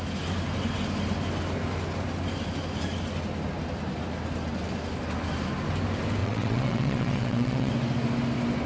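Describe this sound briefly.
Scania K250 UB city bus's rear-mounted five-cylinder Scania DC09 diesel, heard from inside the cabin while driving.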